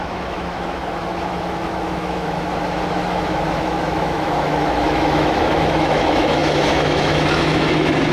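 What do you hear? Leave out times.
A pair of Class 37 diesel locomotives, with English Electric V12 engines, running together.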